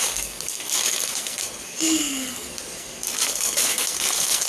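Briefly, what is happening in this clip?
Plastic snack packets crinkling and rustling as they are handled, in several irregular bursts.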